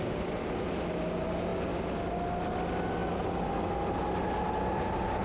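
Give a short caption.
Go-kart engine running hard at speed.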